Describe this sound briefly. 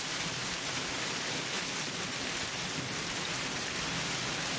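Heavy rain pouring steadily, a dense, even hiss.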